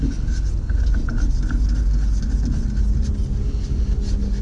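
A steady low engine-like rumble in the background, with a low steady hum joining about three seconds in.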